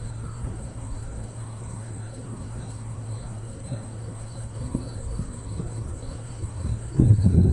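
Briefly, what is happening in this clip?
Insects chirping in a faint, even, rapidly repeating rhythm.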